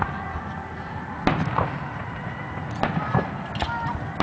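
Aerial firework shells bursting: a series of sharp bangs roughly one a second, each trailing off briefly.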